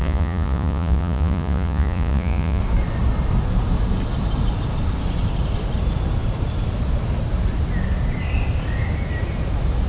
Adenauerweiher, Stadtwald Köln - evening ambience at pond
Stadtwald Köln, at pond Adenauerweiher, ambience /w joggers, a cricket, an aircraft and distant Autobahn traffic noise
(Sony PCM D50, Primo EM172)